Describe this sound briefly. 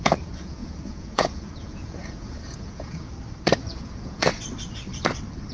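Pork leg being chopped with a heavy knife: about a dozen sharp blows at irregular intervals, a few of them coming in quick pairs.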